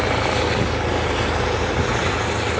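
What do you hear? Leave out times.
Helicopter running steadily as it approaches and comes in low, a continuous rotor and engine noise with a low hum beneath.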